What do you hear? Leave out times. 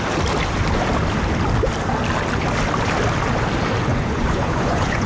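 Wind buffeting the microphone over water rushing along the hull of a sailboat under way, a steady noise with a few brief knocks.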